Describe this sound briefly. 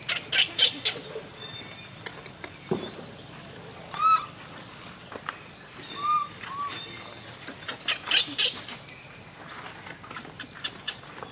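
Short, high arched animal calls in twos and threes, with a few brief clusters of sharp chirps or clicks between them.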